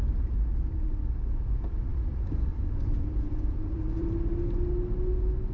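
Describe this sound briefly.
Mercury Mountaineer SUV driving, heard from inside the cabin: a steady low engine and road rumble with small scattered rattles.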